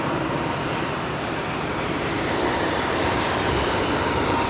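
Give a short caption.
Airbus A320 jet airliner landing.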